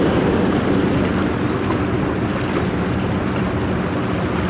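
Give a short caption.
Helicopter destroyer JS Kaga underway, giving a steady low machinery hum of several tones over a wash of water and wind noise.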